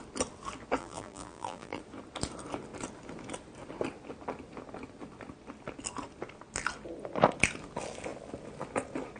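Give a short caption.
Close-miked biting and chewing of a Krispy Kreme chocolate waffle-nut doughnut topped with chocolate and cookie crumbs: soft crunches and many small crackles and clicks.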